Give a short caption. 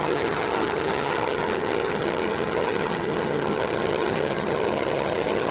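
Saab 340 twin turboprop running at ground idle on the ramp: a steady, loud engine and propeller hum with turbine whine.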